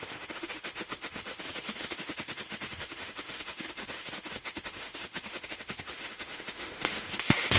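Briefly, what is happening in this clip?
Three F1 youth strobe-flash fireworks burning together on the ground: a fast, dense crackle of small pops.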